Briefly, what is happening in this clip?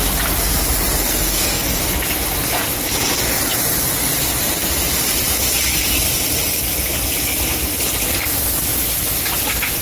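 Steady rush of water spraying from a hose onto outdoor floor tiles, with a few brief knocks along the way.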